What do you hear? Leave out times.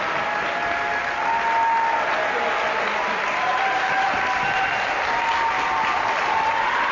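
Concert-hall audience applauding steadily after a performance.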